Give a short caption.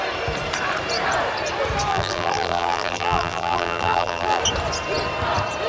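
Arena crowd noise during a live basketball game, with voices and cheering from the stands and a basketball being dribbled on the hardwood court in irregular thuds.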